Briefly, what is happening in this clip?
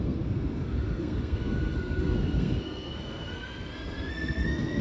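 Jet airliner's turbofan engines spooling up.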